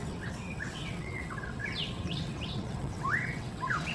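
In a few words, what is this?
bird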